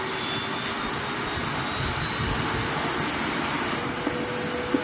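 Canister vacuum cleaner running with a steady rush of air, its motor whine rising slowly in pitch over the first four seconds and then holding, as its power setting is turned up. This pushes the inverter's load from about 2400 to about 2700 watts.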